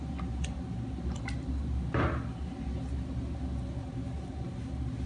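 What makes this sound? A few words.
hum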